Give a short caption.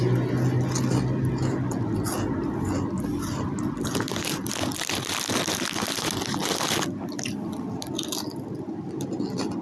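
Crisps being bitten, crunched and chewed close to the microphone, in repeated sharp crackles, with several louder bursts of packet rustling as a hand goes into the bag.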